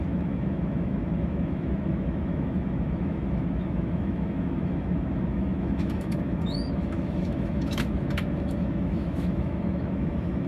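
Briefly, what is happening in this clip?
Airbus A321's jet engines idling, heard inside the cabin as a steady low rumble with a faint held hum.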